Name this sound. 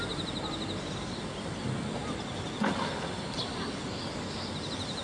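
ambient noise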